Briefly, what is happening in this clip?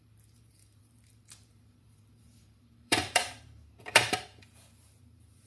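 Kitchen knife with an avocado pit stuck on its blade knocked against a plate to free the pit.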